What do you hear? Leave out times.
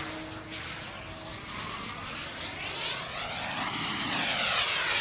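Small jet turbine on a 50%-scale Fox aerobatic glider model, running as a high whine over a loud rush.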